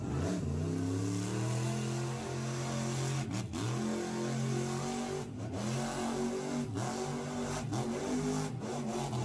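Mega truck engine revving hard, its pitch climbing and falling again and again as the truck drives through the dirt, with a few very brief drops in the sound.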